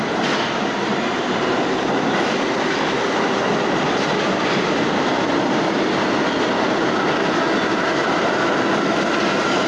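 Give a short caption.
New York City subway train running through an underground station without stopping: a steady, loud rumble and clatter of wheels on rail that holds as the cars go past.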